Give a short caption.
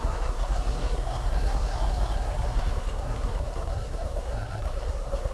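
Harley-Davidson Ultra Limited touring motorcycle's V-twin engine running steadily, a low rumble with little change in pitch or level.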